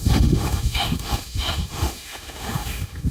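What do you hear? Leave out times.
Irregular light wooden taps and knocks of a thin rolling rod working flatbread dough on a low wooden board.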